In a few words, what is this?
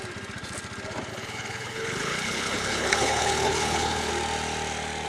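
moped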